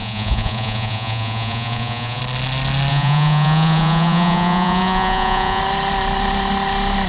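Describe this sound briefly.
Rotax MAX FR125 two-stroke kart engine running hard on track.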